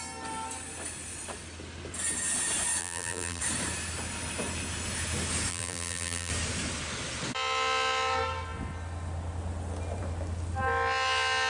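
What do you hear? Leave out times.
Freight cars rolling past over the rails with wheels squealing. After a cut, a diesel locomotive's horn sounds a short chord-like blast.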